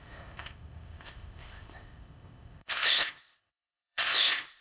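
Two camera shutter sounds about a second and a half apart, each a short sharp snap, in dead silence. They follow a few seconds of faint low background noise with small ticks.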